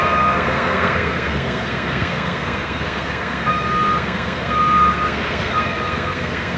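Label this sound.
backup alarm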